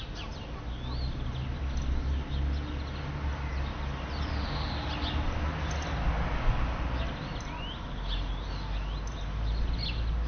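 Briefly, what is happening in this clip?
Birds chirping and calling over and over, short quick notes and sweeping calls.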